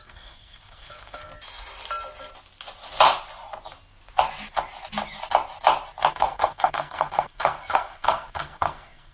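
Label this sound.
knife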